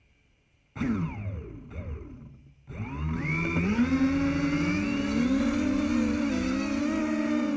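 Hexacopter's electric motors and propellers: two short spin-ups about one and two seconds in that wind down again, then from about three seconds in the motors whine up to speed and hold a loud steady buzz, the pitches of the six rotors wavering against each other.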